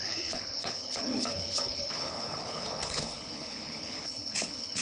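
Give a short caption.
A large kitchen knife chopping vegetables on a wooden chopping board.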